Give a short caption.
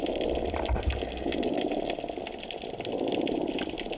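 Underwater sound picked up by a GoPro inside its waterproof housing on the seabed.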